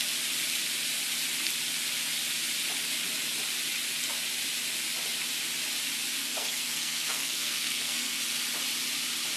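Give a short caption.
Pieces of hagfish sizzling on a hot cast-iron platter.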